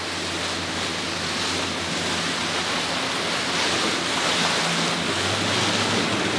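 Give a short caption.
Panga skiff running fast through ocean swells: water rushes and sprays off the hull over the steady drone of the outboard motor, with wind on the microphone. The sound grows slowly louder.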